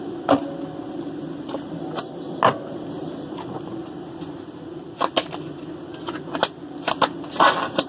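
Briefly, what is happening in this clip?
Tarot cards being shuffled and dealt onto a table.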